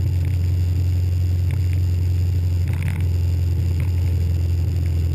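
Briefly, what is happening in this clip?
Motorcycle engine running while riding at road speed, heard through heavy wind buffeting on a handlebar-mounted camera.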